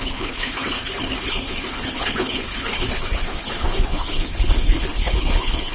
Sound effects > Other
Rain Water flowing through Pipe
Recorded in the parking garage of my apartment building while it was raining. Big pipes drain the rainwater to the sewer and it's a sloshy constant flow of water Recorded using an external Rode video shotgun mic on a Zoom H1essential recorder
rain, rainwater, water, trickle, stream